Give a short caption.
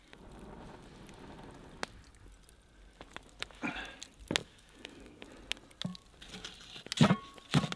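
Wood fire crackling and popping, with sharp irregular cracks throughout and a few louder knocks.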